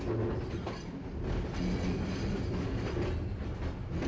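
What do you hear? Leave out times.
Tezrao Express passenger train running steadily along the track, heard from an open coach doorway: a constant rumble and wind noise with a fast, irregular clatter of wheels over rail joints.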